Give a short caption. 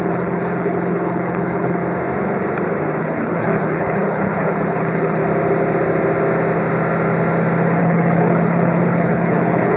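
Diesel local train heard from inside the passenger cabin while running: a steady engine drone mixed with running noise, the engine note shifting up and down a few times.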